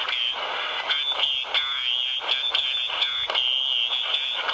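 Shortwave receiver on 7.267 MHz in the 40-metre amateur band giving out band noise with frequent crackles of static and a high, warbling whine.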